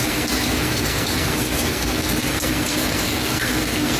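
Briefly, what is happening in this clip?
Steady rain falling during a thunderstorm, with individual drops ticking on a nearby surface.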